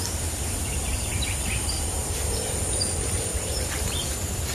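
Outdoor ambience: a low steady rumble, with a faint, thin, high insect drone and a few faint, scattered short chirps.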